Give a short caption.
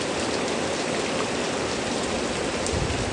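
Heavy tropical rain falling steadily on foliage and ground, a dense even hiss.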